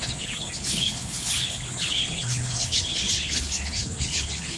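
Birds chirping, many short calls overlapping several times a second, over a steady high hiss.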